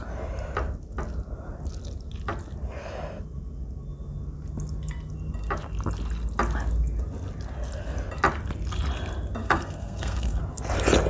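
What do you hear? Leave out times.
Close-miked eating sounds: chewing and wet squishing as rice is mixed with chicken curry by hand and eaten, with scattered sharp clicks and knocks.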